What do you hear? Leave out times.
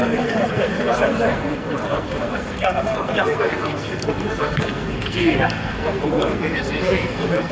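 Men's voices talking and calling close to the microphone during a football match, with a few sudden sharp thuds of the ball being kicked.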